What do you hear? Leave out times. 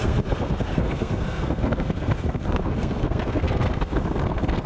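Ford Ranger Raptor pickup driving up a gravel mountain track.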